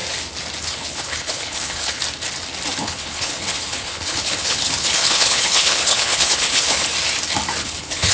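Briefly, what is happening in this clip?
Kitchen cooking sounds: a run of sharp clinks and knocks from utensils against dishes.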